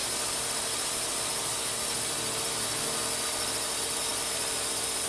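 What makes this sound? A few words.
drone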